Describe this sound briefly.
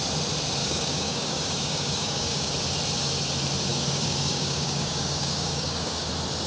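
Riverside outdoor ambience: a steady high insect chorus over a low engine hum from distant traffic or a boat.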